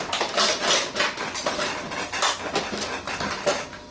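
Top cover of a Sony Vidimagic FP-60 projector cabinet being worked loose and lifted off the chassis: a run of irregular clacks, knocks and scrapes.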